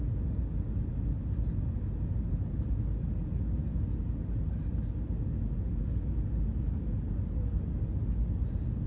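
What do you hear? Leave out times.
Steady low rumble of airflow and engines inside the cabin of an Airbus airliner descending on approach, with a few faint clicks.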